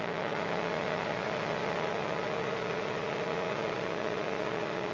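Double screw oil expeller pressing soybeans, running steadily with a constant mechanical hum and several level tones over a noisy whir.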